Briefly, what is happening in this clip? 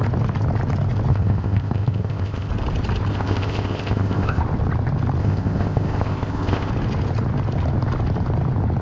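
Camouflaged Ford Bronco prototype driving over a cobblestone test track.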